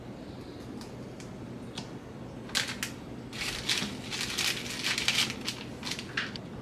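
Plastic Oreo cookie wrapper crinkling in a rapid run of crisp bursts as crushed Oreo cookies are shaken out of it into a bowl of cheesecake batter, after a few faint clicks.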